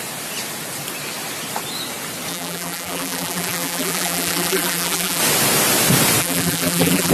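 Steady outdoor rushing hiss that grows louder through the second half, with irregular low thuds coming in near the end.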